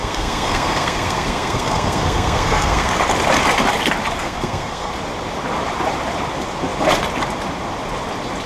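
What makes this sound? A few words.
rain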